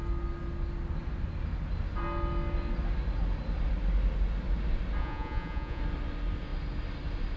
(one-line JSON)
{"title": "cologne stadtgarten, kinderspielplatz platz - cologne, stadtgarten, kinderspielplatz platz 2", "date": "2008-05-07 20:57:00", "description": "klang raum garten - field recordings", "latitude": "50.94", "longitude": "6.94", "altitude": "55", "timezone": "Europe/Berlin"}